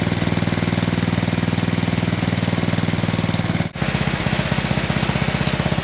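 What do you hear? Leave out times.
8 hp Briggs & Stratton single-cylinder engine running steadily at idle, a fast even putter, its throttle wired to hold it at idle and its carburetor running without an air filter.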